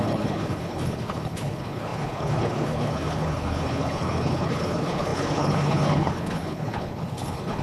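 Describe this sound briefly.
Nissan Diesel Space Runner RM (KC-RM211GAN) city bus's diesel engine heard from inside the bus.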